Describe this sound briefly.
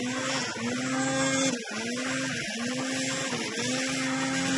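Snowmobile engine running under way.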